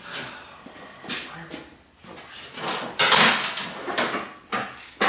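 Scraping and knocking as a motorcycle tire and wheel are shifted into place in a hydraulic shop press. The loudest scraping rush comes about three seconds in, and a shorter one near the end.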